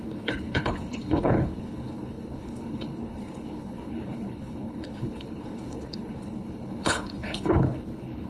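Fork scraping and tapping against a glass bowl and spreading tuna salad onto toast: a few short clicks and scrapes about a second or two in, and again around six and a half to seven and a half seconds in, with quiet room tone in between.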